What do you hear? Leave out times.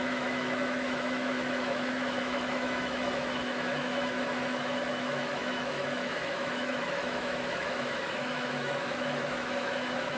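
High-powered countertop blender blending a thick coconut-almond yogurt mix. The motor pitch climbs, rises further and drops back.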